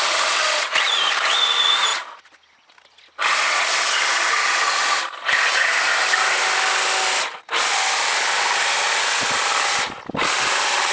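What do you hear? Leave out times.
A cordless drill runs in short bursts through a beech board.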